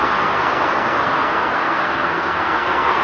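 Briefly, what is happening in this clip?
Boeing 787 Dreamliner's Rolls-Royce Trent 1000 turbofan engines running at taxi thrust, a loud steady jet rush.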